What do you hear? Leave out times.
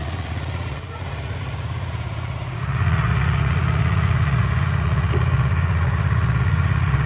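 Wood-Mizer LT15 portable sawmill's gasoline engine running steadily.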